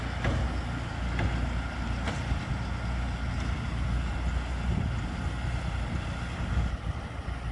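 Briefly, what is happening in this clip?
Construction equipment engine running steadily at idle, a low even hum, with a few faint knocks.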